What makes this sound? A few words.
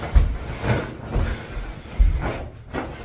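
thumps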